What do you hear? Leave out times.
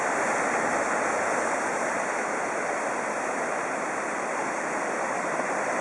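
Surf breaking and washing over a boulder and pebble shore, a steady unbroken rush. A few brief faint clicks stand out.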